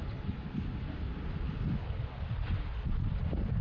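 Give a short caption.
Wind buffeting the microphone: an uneven low rumble with irregular soft thumps.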